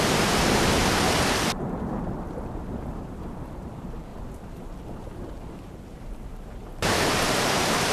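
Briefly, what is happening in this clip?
Stormy-sea ambience: a dense, steady rush of heavy rain and churning water.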